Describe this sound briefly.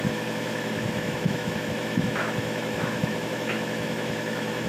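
Boston terrier chewing, heard as irregular soft clicks and crunches now and then, over a steady electrical hum.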